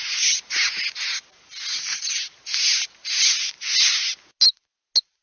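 A mouse gnawing: a run of short scratchy nibbling rasps, about two a second. Brief high squeaks come once at the start and three times near the end.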